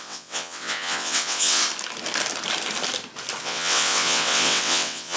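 Clear plastic bag crinkling and rustling as it is pulled off a boxed desktop NAS unit, in a run of crackly rustles that grows loudest near the end.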